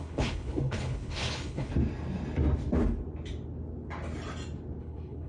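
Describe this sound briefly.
Kitchen cupboard doors and drawers being opened and shut, heard as a string of separate knocks and clacks.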